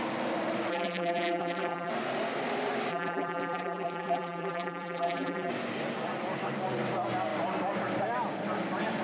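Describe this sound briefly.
A pack of USRA Stock Cars racing on a dirt oval, their V8 engines running together in a loud, steady drone. Several engine notes bend up and down as the cars go through the turn and onto the straight.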